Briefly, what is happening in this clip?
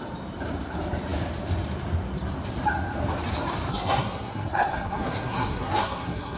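Melbourne Z3-class tram rolling slowly past at close range.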